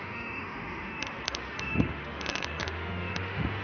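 Street noise in strong wind: the steady rush of wind, with a motor vehicle's engine hum coming in about halfway through. A faint high beep repeats at intervals, like a vehicle's reversing alarm, and there is a single thump about two seconds in.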